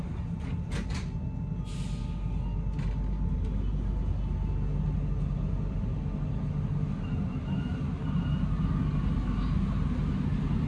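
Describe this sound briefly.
Alstom NS-93 rubber-tyred metro train.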